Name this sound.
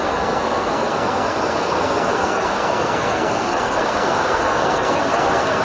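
stream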